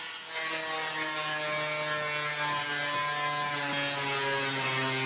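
Handheld angle grinder with a cutting disc running and cutting galvanized steel deck sheet: a steady motor whine with a metallic grinding hiss, starting about half a second in, its pitch dropping a little partway through as the disc bites in.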